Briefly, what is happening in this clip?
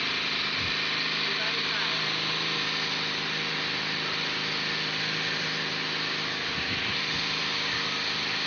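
A steady machine drone with a constant high hiss, unchanging throughout.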